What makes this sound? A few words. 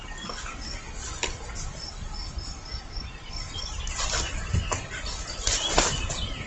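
cricket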